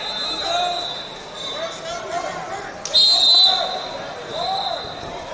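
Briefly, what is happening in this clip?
Many voices chattering across a large hall, with short referee whistle blasts coming again and again from the surrounding wrestling mats.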